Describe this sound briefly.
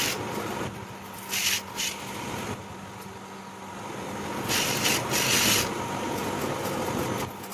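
Industrial lockstitch sewing machine stitching piping onto a blouse neck.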